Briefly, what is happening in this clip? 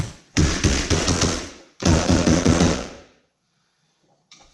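Runs of short clicks and knocks as a strap anchored to a shelf is worked tight to pull the rotten plywood transom out of an aluminum boat.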